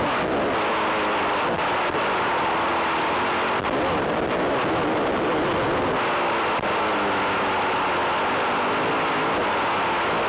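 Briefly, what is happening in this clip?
Suzuki motocross bike's engine revving up and falling back again and again as it is ridden hard around a dirt track, heard from the rider's helmet with a steady rush of wind noise. The recording is loud throughout, held at full level.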